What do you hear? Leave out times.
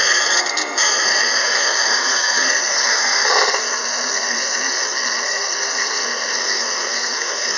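12-volt ignition coil being fired continuously by a MOSFET driver: a steady high-pitched hissing buzz of the repeated sparking.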